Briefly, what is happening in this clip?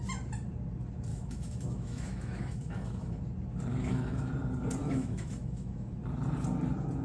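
Two small puppies, a Maltese and a Malshi, growling in play while tugging at a toy, in several low rumbling stretches.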